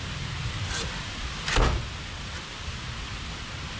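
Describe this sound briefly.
Plywood cover panel knocking against the opening's frame as it is pushed and worked into place.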